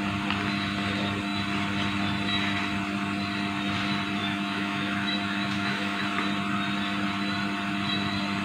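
Steady electrical hum under faint rustling and creasing of a sheet of paper being folded and pressed flat by hand, with a couple of small clicks.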